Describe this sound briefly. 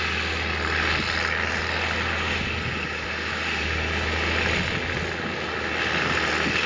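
Massey Ferguson 8480 tractor's six-cylinder diesel engine running steadily under load while pulling an eight-furrow plough.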